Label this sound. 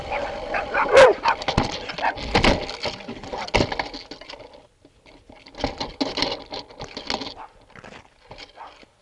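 dog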